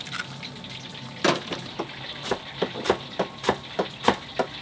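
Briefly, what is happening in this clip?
Restaurant kitchen dishes and utensils clattering.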